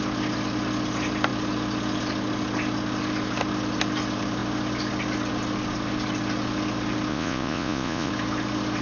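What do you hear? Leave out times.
Aquarium filter pump running: a steady hum with water trickling and circulating, and a few faint ticks.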